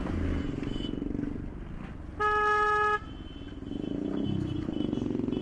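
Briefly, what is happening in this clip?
A 100 cc single-cylinder commuter motorcycle running steadily at low speed, heard from the rider's position.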